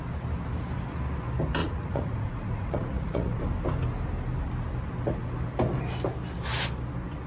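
Scattered light clicks and scrapes of seat-mounting hardware being worked by hand under a motorcycle seat, the sharpest about one and a half seconds in, with a brief rustle near the end.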